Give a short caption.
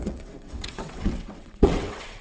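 Handling noise from a coil of rubbery pressure washer hose being lifted and moved about: scattered knocks and short rustles, with quieter stretches between.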